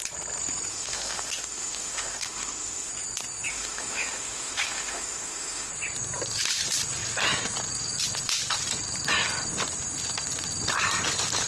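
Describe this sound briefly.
Steady high-pitched insect drone from the surrounding vegetation, with many scattered sharp clicks and knocks.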